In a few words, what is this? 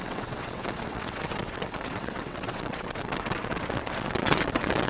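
wind noise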